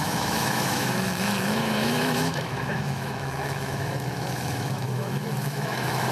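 Demolition derby cars' engines running together, one revving up in a rising whine about one and a half seconds in.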